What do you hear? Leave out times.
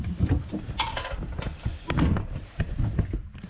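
Irregular knocks and thuds of someone moving about and handling gear in an inflatable dinghy.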